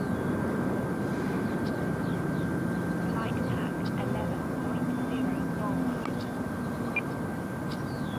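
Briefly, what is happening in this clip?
Electric motor and propeller of an RC Edge 540T aerobatic plane droning overhead.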